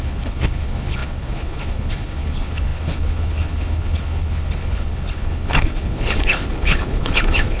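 Spinning reel and rod being worked during a fast jerkbait retrieve: a run of sharp clicks and rattles begins a little past halfway, over a low, steady rumble.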